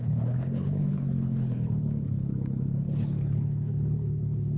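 Car engine idling steadily at an even pitch.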